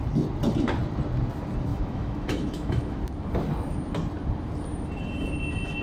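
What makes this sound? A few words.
street ambience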